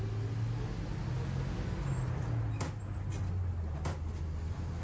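1955 Gillig school bus engine running under way, heard from inside the cab, its pitch shifting slightly between about one and three seconds in. Three sharp knocks or rattles come through near the middle.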